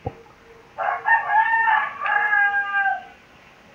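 A rooster crowing once, a high call of a little over two seconds with a short break partway through.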